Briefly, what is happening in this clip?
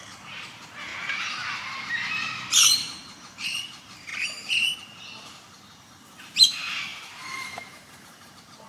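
Birds calling.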